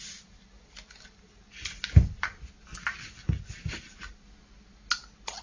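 Handling noises on a tabletop: a sharp knock about one and a half seconds in, then softer knocks, and a few small light clicks near the end as the tail cap of an aluminium flashlight is unscrewed.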